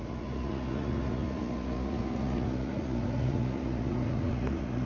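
Steady mechanical hum from a running appliance, with a constant low tone and an even low whir underneath.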